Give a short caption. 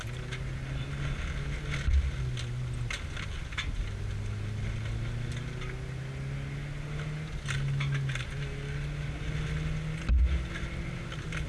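Muffler-deleted flat-four of a stock 2002 Subaru Impreza Outback Sport heard from inside the cabin, its pitch rising and falling again and again as it is driven hard on dirt.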